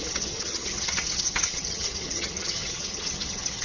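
Sliced onions, green chillies and curry leaves sizzling in hot oil in a stainless steel pan: a steady hiss with scattered small crackling pops.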